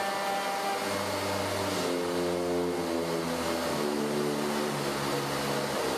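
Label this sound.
vacuum cleaner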